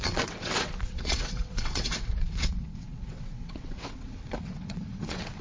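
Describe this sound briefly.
Metal clicks, rattles and knocks of a folding aluminium camp table and folding chairs being unfolded, their legs locked and set down on stony ground.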